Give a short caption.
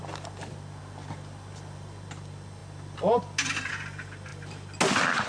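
Shotgun fire at a clay shooting stand.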